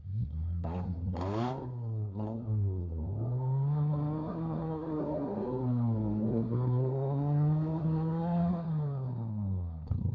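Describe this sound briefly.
Off-road 4x4's engine revved up and eased off again and again.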